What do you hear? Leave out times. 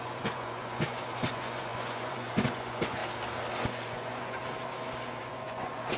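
Bissell vacuum cleaner running through its hose and crevice tool: a steady rushing noise with a thin high whine. About eight sharp clicks of coins striking the plastic nozzle cut through it at uneven intervals.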